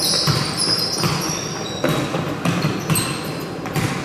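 A basketball bouncing on a hard indoor court, a thud roughly every half-second to second, with high sneaker squeaks near the start and again about three seconds in.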